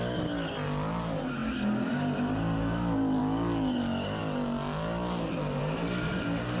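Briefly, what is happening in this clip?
A car doing donuts: its engine revs up and down over and over while the tires squeal without a break.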